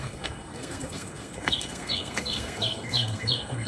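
A bird calling faintly: a run of about eight short, high notes, roughly three a second, each dropping slightly in pitch, starting a little under two seconds in.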